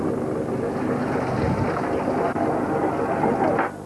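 Fishing boat's diesel engine running steadily, mixed with wind noise on the microphone. The level drops suddenly about three and a half seconds in.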